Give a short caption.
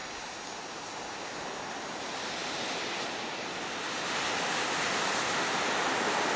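Ocean surf washing onto a sandy beach.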